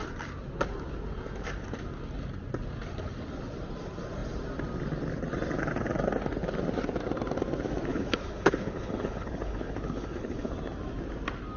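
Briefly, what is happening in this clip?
Busy pedestrian street ambience: a steady low rumble with a few sharp clicks.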